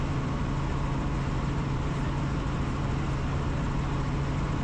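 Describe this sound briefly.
Helicopter in flight: steady, loud drone of the turbine engine and rotors, with a constant low hum under a dense even roar.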